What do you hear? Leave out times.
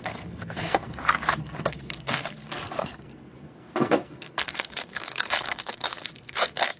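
Foil wrapper of a 2011-12 Limited basketball card pack crinkling and tearing as it is pulled open by hand.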